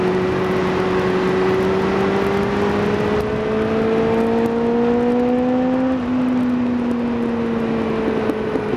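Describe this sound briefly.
Kawasaki ZZR600's inline-four engine under way on the road.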